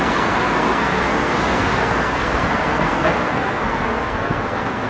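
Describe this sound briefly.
City street traffic.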